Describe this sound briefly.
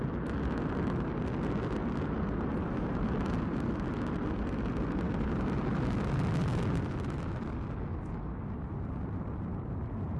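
Soyuz-2.1a rocket's engines at liftoff.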